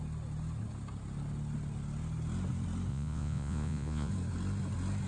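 2015 Honda Rancher 420's single-cylinder four-stroke engine revving under load while its wheels spin and churn creek water, the ATV stuck in the creek bed. From about halfway the revs rise and fall over and over, about two to three times a second, as it rocks against the push.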